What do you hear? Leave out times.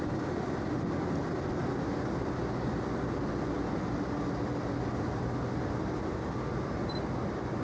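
Offshore supply vessel's diesel engines and propellers running with a steady low rumble as the ship moves slowly astern close by.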